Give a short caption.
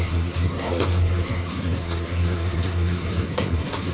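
Egg fried rice being stir-fried in a nonstick pan: a metal spatula scraping and tapping against the pan over a light sizzle. A steady low hum runs underneath.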